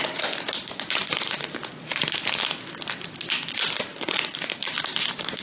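Foil Pokémon booster pack wrapper crinkling and crackling in the hands as it is worked and pulled open, a dense run of small irregular crackles.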